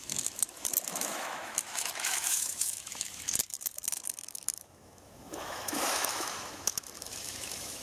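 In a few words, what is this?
sea waves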